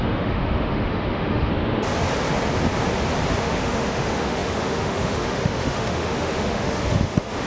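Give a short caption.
Steady wash of breaking ocean surf, with wind noise on the microphone.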